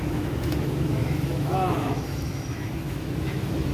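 Steady low traffic rumble from a nearby street, with a few indistinct voices around the middle.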